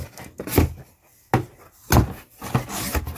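A delivered parcel being opened by hand: packaging rustling and tearing, with two sharp knocks about a second and a half apart.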